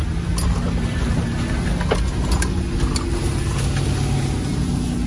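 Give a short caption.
Engine of an off-road SUV running hard under load, heard from inside the cabin as it drives over rough, muddy ground, with scattered knocks and rattles from the bumps.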